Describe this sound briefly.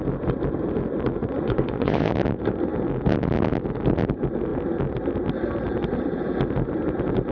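Wind rushing over the microphone and road noise from a moving road bicycle, a steady loud rush.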